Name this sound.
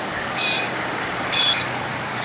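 bird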